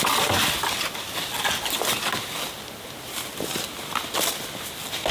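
Footsteps crunching on dry leaf litter as a long dead branch is dragged over the forest floor, its twigs crackling and scraping. A heavier thump comes about five seconds in, as the branch is set down.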